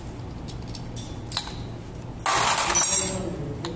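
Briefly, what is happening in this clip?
Small metal clutch parts clinking as the clutch pressure-plate bolts and springs are taken out of a Kawasaki Z1000 motorcycle. A couple of light clicks come first.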